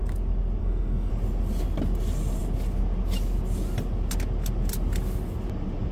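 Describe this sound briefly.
Car engine idling, heard from inside the cabin as a steady low hum.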